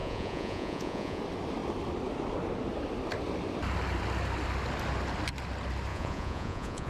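Shallow river water rushing over rocks in a riffle, a steady wash of water noise, with a low rumble joining about halfway through and a few short, sharp clicks.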